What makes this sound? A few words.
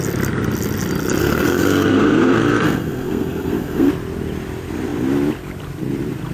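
motorbike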